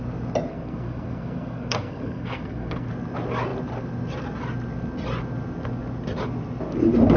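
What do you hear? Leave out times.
Metal cookware and utensils clattering at a gas stove: a few light clinks.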